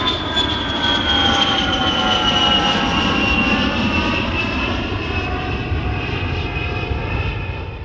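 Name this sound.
jet engine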